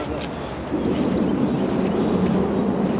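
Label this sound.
wind noise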